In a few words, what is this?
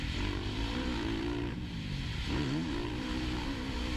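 motorcycle engine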